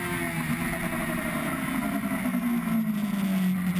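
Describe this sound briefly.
Triumph Daytona 675R's three-cylinder engine at race pace.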